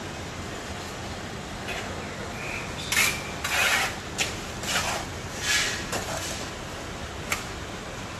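Steel plastering trowel scraping wet cement mortar out of a bucket and onto a hawk: about six short scrapes over some three seconds, then two sharp ticks near the end, over a steady hiss.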